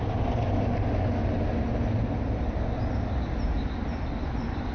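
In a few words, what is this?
road traffic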